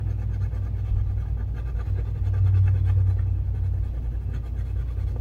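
Wax crayon colouring on paper: a faint run of short, scratchy back-and-forth strokes, over a low steady hum.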